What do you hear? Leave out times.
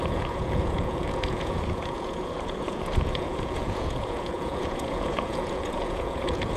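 Bicycle riding along a dirt path.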